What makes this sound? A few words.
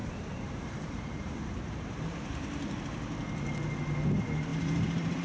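barge engine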